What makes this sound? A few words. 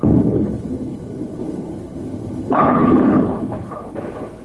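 bowling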